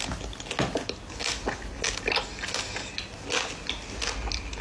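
Close-up chewing of sour lavashak fruit leather with dried pomegranate seeds: faint, irregular crunches and wet mouth clicks, the sharpest about three and a half seconds in.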